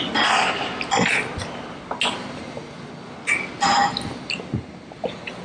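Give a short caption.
Close-miked chewing and wet mouth sounds of people eating Indian sweets.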